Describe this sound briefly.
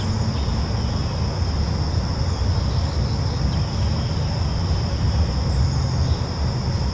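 Steady chorus of insects, a constant high-pitched trill, over a low steady rumble.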